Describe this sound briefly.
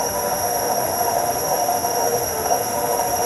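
Front-loading washing machine running steadily in its spin cycle, an even hum with no change in speed.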